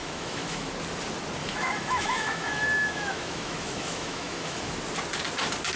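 A rooster crows once about two seconds in, over a steady outdoor hiss, its call ending on a long held note that breaks off. A few sharp clicks follow near the end.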